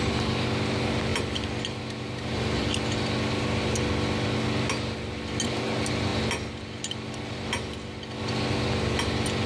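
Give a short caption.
Ratchet wrench turning the nut of an injector cup puller on a Volvo D13 diesel cylinder head. The ratchet clicks and the steel tools clink again and again as the puller draws a copper injector cup out of its bore. A steady hum runs underneath.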